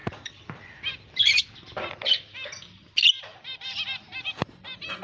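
Caged lovebirds chirping: a fast run of short, high chirps, with louder shrill calls about one and a half, two and a half and three and a half seconds in, and a few sharp clicks.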